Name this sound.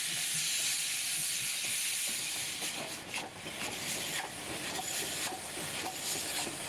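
steam locomotive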